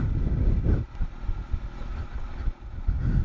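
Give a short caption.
Suzuki GSX-R 750 K4's inline-four engine running at low revs as the motorcycle rolls slowly.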